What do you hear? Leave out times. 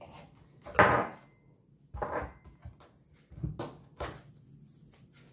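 A knife cutting stiff dough on a hard kitchen countertop, with pieces of dough handled and set down on it. It gives a handful of short knocks and taps.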